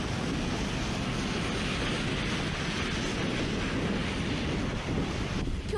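Steady, loud rushing noise of wind on the microphone mixed with cars passing on the street. It cuts off abruptly near the end.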